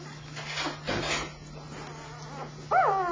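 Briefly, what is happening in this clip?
Newborn flat-coated retriever puppies whimpering and squeaking.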